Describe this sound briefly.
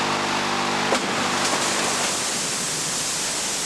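Water crashing down onto a full-size U-boat conning tower mock-up from overhead tanks, with studio wind machines blowing spray: a loud, steady rushing and pelting of water.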